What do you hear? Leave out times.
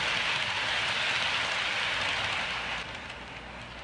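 HO scale model freight train rolling past close by: a steady rushing hiss of metal wheels on the track, with the locomotive's motor.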